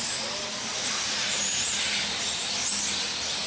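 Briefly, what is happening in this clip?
Electric radio-controlled touring cars, a Serpent X20 FWD among them, racing together: their motors whine in many overlapping high pitches that rise and fall as the cars accelerate and brake through the corners.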